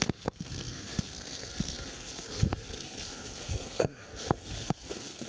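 Mountain bike riding over wooden plank sections of a trail: a steady rush of tyre and wind noise, broken by sharp knocks and rattles as the wheels hit the slats and bumps.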